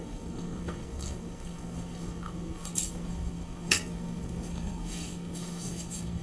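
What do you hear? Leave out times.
Spoons and forks clinking and scraping against plates, bowls and food containers as people eat.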